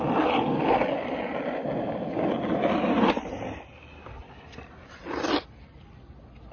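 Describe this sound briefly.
Skateboard wheels rolling fast over rough asphalt: a loud, steady rumble.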